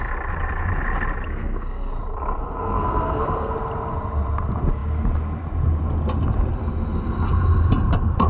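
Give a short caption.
Underwater recording of a boat's motor humming steadily overhead.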